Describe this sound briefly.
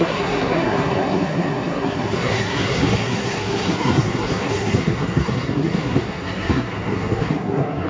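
A Canadian Pacific freight train of tank cars rolls around a curve, with the rumble and clatter of its steel wheels on the rails. Over this, the wheel flanges squeal against the curved rail in several shrill tones that come and go and shift in pitch.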